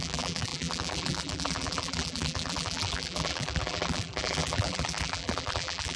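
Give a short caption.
Dense small-arms fire from blank rounds: a rapid, overlapping crackle of many shots.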